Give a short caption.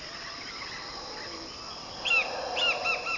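Tropical outdoor ambience: a steady high insect drone with scattered bird calls, including a quick run of repeated falling notes.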